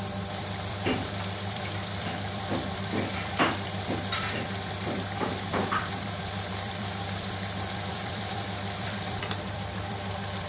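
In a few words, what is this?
simmering curry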